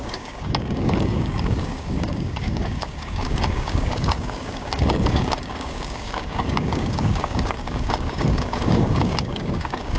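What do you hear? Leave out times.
Mountain bike riding fast down a dirt singletrack, heard from a camera on the rider: the bike clattering and knocking over bumps, over uneven rumbling surges of tyre and wind noise.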